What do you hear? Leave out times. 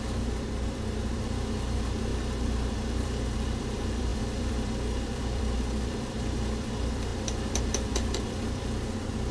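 Steady hum of a running electric motor in a shoe-repair workshop.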